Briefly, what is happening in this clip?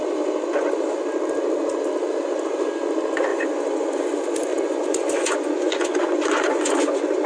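JCB 3DX backhoe loader's diesel engine running steadily while it digs and lifts a bucket of soil, with a cluster of sharp knocks late on.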